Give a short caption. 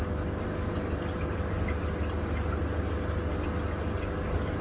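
Steady aquarium running noise: water trickling and bubbling over a constant low hum.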